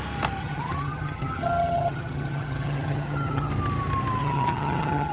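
Police siren sounding a slow wail, heard from inside a patrol car: the pitch bottoms out about half a second in, rises for two seconds, then slowly falls again. Under it runs the steady drone of the car's engine and tyres at low speed, with a brief beep about one and a half seconds in.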